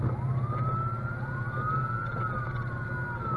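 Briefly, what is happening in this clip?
Fire engine's siren sounding in a repeated cycle: a quick rise in pitch, a short hold at the top.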